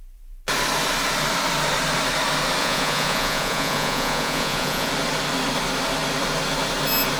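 FumeClear FC-2004 fume extractor running at its maximum setting: a steady fan rush with a low hum that starts abruptly about half a second in, after a quiet room. It measures an average of about 68 decibels, on the quieter side for a fume extractor.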